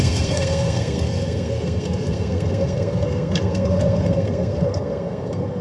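Low, steady rumble of heavy truck engines running, easing slightly, with a few faint clicks over it.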